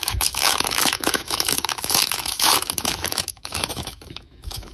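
Silver foil wrapper of a trading-card pack being torn open and crinkled in the hands. The crackling is dense at first and dies down to a few faint crinkles about three and a half seconds in.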